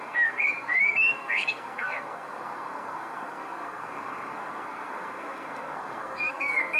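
A perched songbird singing two phrases of clear whistled notes with gliding pitches and higher twittering notes, the first about half a second in and a shorter one near the end, over a steady background hiss. The sound cuts off suddenly just before the end.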